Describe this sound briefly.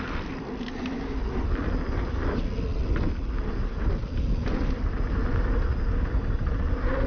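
Mountain bike riding fast down a dirt flow trail: tyres rolling steadily on packed dirt with wind rumbling on the microphone, and scattered short knocks and rattles as the bike goes over bumps.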